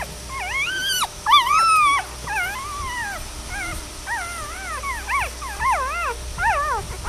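Newborn Labrador retriever × German Shepherd puppies crying, many short high-pitched squeaks and whines that rise and fall. The calls come one to two a second, some overlapping, with a louder, longer cry about one and a half seconds in.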